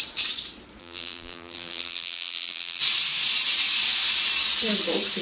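Mexican west coast rattlesnake rattling its tail: a few short bursts, then a loud continuous buzz from about one and a half seconds in, a defensive rattle while it is held and probed.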